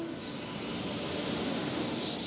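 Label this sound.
train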